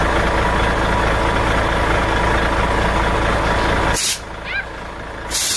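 Compressed air blasting out of a truck air tank's drain valve as it is pulled by hand, over the idling engine, to check the tank for water or oil from the compressor. The rush cuts off about three and a half seconds in, and two short, sharp blasts follow near the end.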